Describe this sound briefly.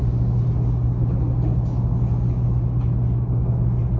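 Classroom room tone: a steady low hum with a few scattered faint clicks and knocks.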